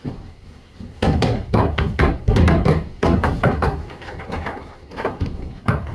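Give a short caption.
A door bangs shut.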